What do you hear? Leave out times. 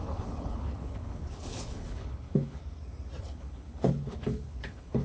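Clicks and knocks of a hand oil-filler syringe being worked at a manual gearbox's fill hole while refilling it with gear oil.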